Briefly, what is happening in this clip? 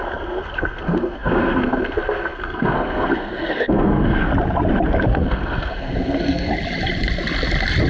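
Muffled underwater water noise around a submerged camera: uneven sloshing and gurgling from a snorkeler swimming, rising and falling in swells.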